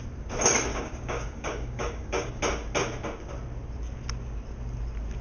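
Shredded-paper bedding rustling in a quick run of short scrapes, about three a second, as a red-tailed boa coils around a rat it has just struck. A steady low hum runs underneath.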